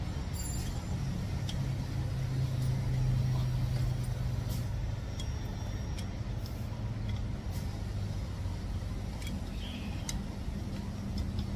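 A steady low mechanical hum, with a few sharp, faint clicks of hand tools as cylinder head bolts are turned a further 90 degrees with a breaker bar.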